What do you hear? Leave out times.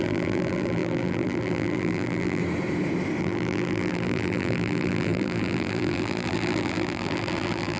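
Kubota DC105X rice combine harvesters running while they harvest.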